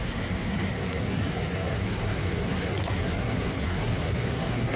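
Steady low hum over a background hiss, with a few small splashes and clicks from a duckling paddling in a shallow plastic tray of water, the clearest about three seconds in.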